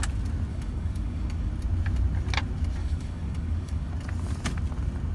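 Car cabin while driving: a steady low rumble of engine and road noise, with a few light clicks, the loudest about two seconds in.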